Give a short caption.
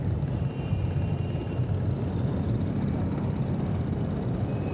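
Street traffic with motorbike and car engines: a steady low rumble of passing vehicles, with a few short high beeps.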